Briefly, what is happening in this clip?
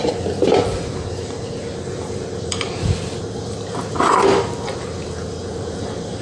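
Hard plastic clattering and knocking as the rack insert is set and pressed into an air fryer basket: a long run of irregular clicks and knocks.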